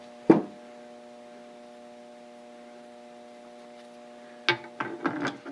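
A sharp knock about half a second in, then a few small knocks and clicks near the end as metal dividing-head parts are handled on the workbench, over a steady electrical hum.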